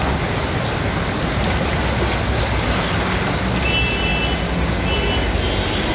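Floodwater rushing across a road, a steady loud rush of water. Faint high-pitched tones come twice in the second half.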